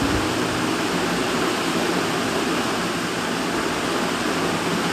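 Steady, even hiss with no distinct knocks or tones.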